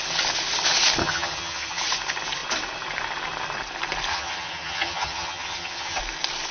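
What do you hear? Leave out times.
A pot is set down on a gas stove.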